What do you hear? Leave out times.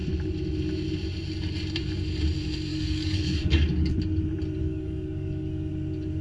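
Kubota U25-3 mini excavator's diesel engine and hydraulics running steadily under load while its grading bucket drags and scrapes through Type 1 crushed stone, with a few sharp clunks from the bucket and stone.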